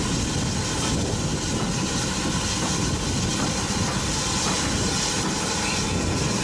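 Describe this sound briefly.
Loud, continuous hiss of steam escaping from the open cylinder drain cocks of a BR Standard Class 4 2-6-0 steam locomotive as it draws slowly away, typical of a locomotive starting with its cylinders being cleared of water.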